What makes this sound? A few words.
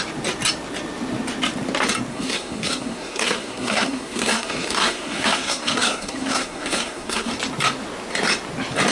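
stone scraping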